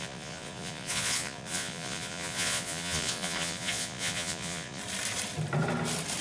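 Plastic cling film crinkling as it is peeled back off a bowl of oiled dough balls, in irregular crackles.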